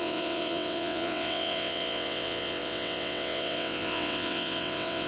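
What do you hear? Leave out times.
Combination woodworking machine running steadily, its cutter block working a groove along a board with a constant motor hum.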